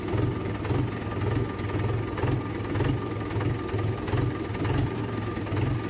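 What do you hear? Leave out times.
Mahindra 575 tractor's four-cylinder diesel engine running as the tractor is driven.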